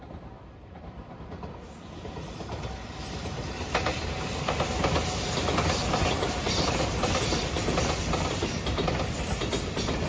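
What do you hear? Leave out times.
JR Shikoku 8000 series electric multiple unit passing at speed.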